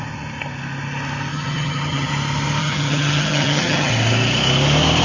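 Toyota Tacoma pickup's engine running under load as the truck climbs a dirt trail toward the listener, growing steadily louder as it approaches. The engine note dips and rises again near the end.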